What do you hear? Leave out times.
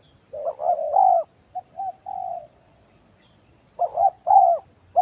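Spotted doves cooing.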